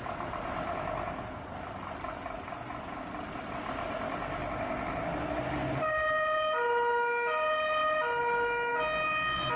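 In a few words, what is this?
siren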